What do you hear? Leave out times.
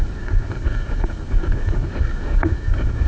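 Mountain bike rolling along a dirt trail: a steady low rumble from the tyres and the rushing air.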